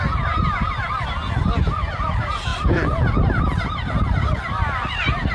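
Several emergency-vehicle sirens yelping over one another in quick rising-and-falling sweeps, over a steady low rumble.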